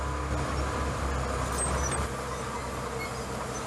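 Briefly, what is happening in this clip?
Small crawler bulldozer's diesel engine running steadily as it pushes a load of gravel with its blade.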